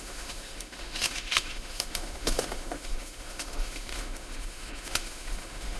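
Mountain bike ridden over a dirt forest trail: irregular clicks and rattles as the bike jolts over the ground, over a steady low rumble.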